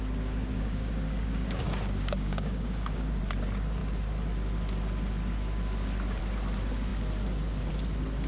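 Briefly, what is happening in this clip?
Compact excavator's diesel engine running steadily, heard from the operator's cab, with a few knocks and scrapes as the bucket digs through the silt and sticks of a beaver dam. Water rushes through the breach underneath.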